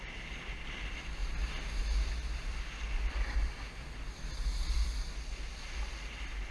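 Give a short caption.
Wind buffeting the microphone of a camera worn by a snowboarder riding downhill, a heavy gusting rumble, with the hiss and scrape of the snowboard sliding on packed snow swelling and fading through the turns.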